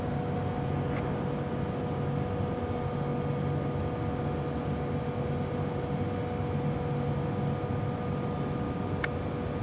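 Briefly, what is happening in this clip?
Airliner cabin sound: a steady hum and rush with a constant whine from the aircraft's engines and air systems, heard from inside the cabin at a window seat.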